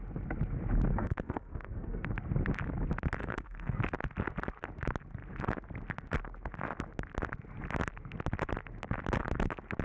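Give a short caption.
Wind buffeting the microphone of a hull-mounted camera on a Hobie Bravo catamaran sailing fast, with spray and water slapping against the hull and camera. It is a continuous muffled rush broken by many sharp cracks and thuds.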